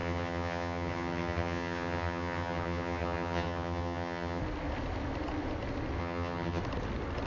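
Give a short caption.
Steady wind rumble on the microphone of a moving rider.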